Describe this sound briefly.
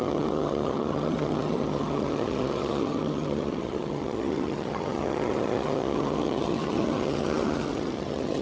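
Ocean surf breaking and washing up the sand close by, a continuous rush that swells and eases with the waves.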